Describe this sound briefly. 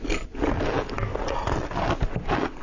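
Matcha-coated ice being bitten and crunched in the mouth.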